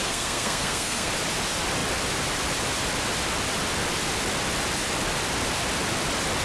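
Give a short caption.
Loud, steady static hiss that does not change, strongest in the high range. It covers any street sound, like recording noise from the camera's audio.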